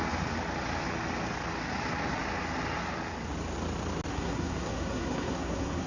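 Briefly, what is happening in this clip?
Leonardo AW169 twin-turbine helicopter running in flight, a steady loud rotor and turbine drone with slowly sweeping tones as it moves.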